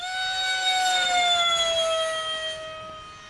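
Electric ducted-fan model jet in flight: a high, steady whine that swells to its loudest about one and a half seconds in, then falls slightly in pitch and fades.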